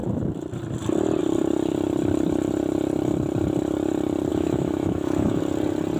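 Engine of the vehicle the camera rides on: its note sags for about a second and a half, then picks up sharply and runs at a steady pitch under throttle.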